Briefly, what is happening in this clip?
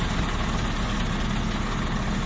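Scania R730 truck's V8 diesel engine idling steadily, a low, even rumble.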